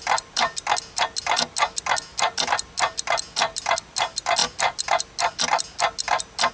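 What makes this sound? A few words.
clock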